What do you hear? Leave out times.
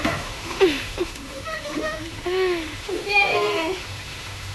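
Pool water splashing and sloshing as swimmers move through it, under short calls from children's and a woman's voices.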